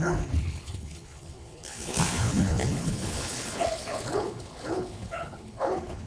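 Water splashing in a pool as a dog swims, a burst of splashing about one and a half seconds in. Then several short, high dog yips.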